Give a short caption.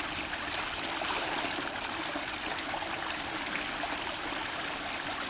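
Spring-fed forest stream flowing steadily over rocks, with a trickle of water poured from a plastic scoop into a plastic canister.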